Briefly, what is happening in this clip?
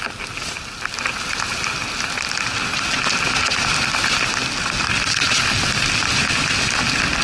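Dense, steady crackling hiss of skiing in wind and snow, picked up through an action camera's housing.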